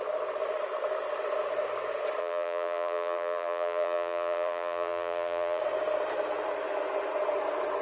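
JCB 3DX backhoe loader's diesel engine running steadily under load while its front loader bucket pushes loose soil.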